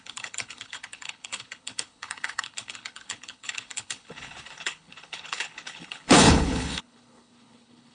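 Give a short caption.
Typing on a computer keyboard: rapid key clicks in uneven runs.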